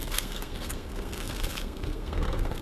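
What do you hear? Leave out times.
Waffle-iron-toasted Mont Cher chocolate-cream cake sandwich being torn apart by hand: faint, scattered crackles and soft tearing of the crisp crust.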